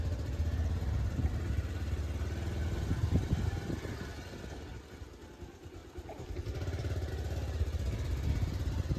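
Motorcycle engine running on a ride, easing off and going quieter for a second or two past the middle, then picking up again.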